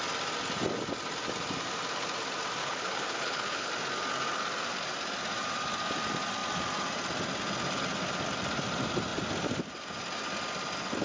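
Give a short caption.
A 2005 Ford F-150's 5.4-litre Triton V8 idling steadily, heard from over the open engine bay, with a few brief knocks.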